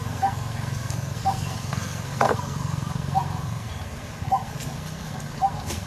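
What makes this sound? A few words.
animal call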